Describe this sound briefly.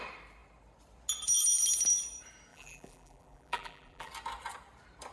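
Hand hammer striking a chisel held against a steel seam on a car's chassis leg: spaced single blows.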